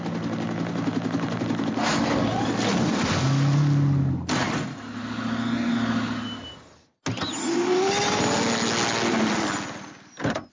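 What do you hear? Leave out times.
A vehicle engine running and growing louder.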